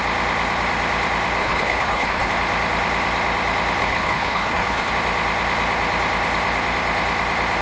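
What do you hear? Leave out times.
Mercedes-Benz OM457hLA inline-six diesel of a Citaro bus running steadily at a raised 1300 rpm with no load, warming up to operating temperature. It is heard close up at the open engine bay.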